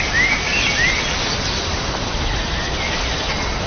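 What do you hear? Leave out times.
Crickets trilling.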